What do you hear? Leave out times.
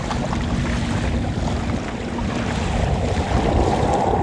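Shoreline ambience of wind rumbling on the microphone over open water.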